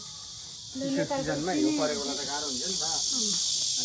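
Steady high-pitched insect buzzing throughout, growing louder near the end, with a person talking over the middle of it.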